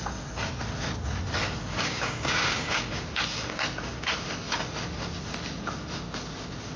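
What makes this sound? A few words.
footsteps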